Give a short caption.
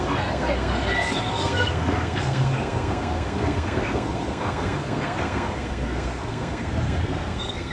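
Steady rush of churning whitewater from a rafting ride's rapids, with faint voices mixed in.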